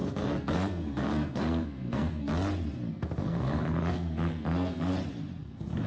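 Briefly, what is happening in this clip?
Rotary engine of a Mazda RX-7 revving hard as the car drifts in circles, its pitch rising and falling over and over, with a rapid crackle from the exhaust.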